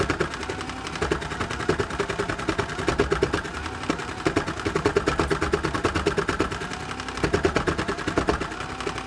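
Spin Master Cool Maker threadless toy sewing machine running, its needles punching rapidly through a thick fold of felt in a steady fast clatter over a faint motor whine. It stops abruptly at the very end.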